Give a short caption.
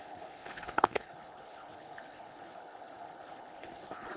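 Night insects, likely crickets, trilling in one steady high-pitched tone.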